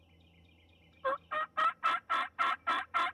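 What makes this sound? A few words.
turkey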